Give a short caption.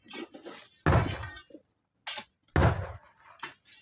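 Hammer blows on a large landslide boulder being split.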